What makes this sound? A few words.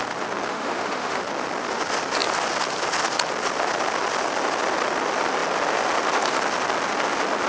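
wind noise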